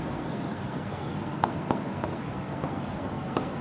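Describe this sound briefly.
Stylus writing on an interactive smart-board screen: faint scratching of the tip across the screen, with a scatter of light taps as strokes begin.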